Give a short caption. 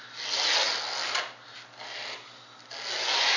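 Marking pen drawn along a sheet of foam board in a few long rubbing strokes.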